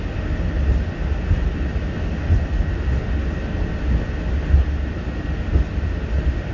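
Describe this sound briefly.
Hong Kong Peak Tram car, a cable-hauled funicular, running on its track: a steady heavy rumble with a thin high whine held throughout and a few light knocks.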